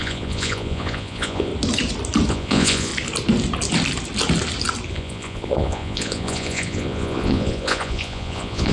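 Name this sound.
chewing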